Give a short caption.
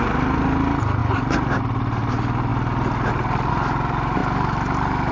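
Royal Enfield Himalayan's single-cylinder engine running as the motorcycle rides along.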